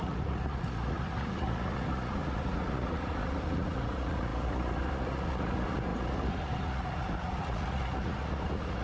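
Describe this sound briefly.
A vehicle engine running steadily while driving along, mixed with constant rumbling road and wind noise.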